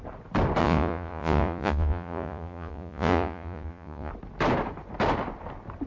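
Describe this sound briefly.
Heavy, irregular gunfire.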